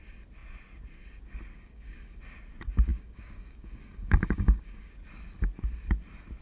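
Mountain bike rolling fast over a dry-leaf singletrack: a steady rolling rustle with a faint pulsing rhythm, broken by sharp rattling knocks as the bike jolts over bumps. The loudest is a quick cluster of rattles about four seconds in.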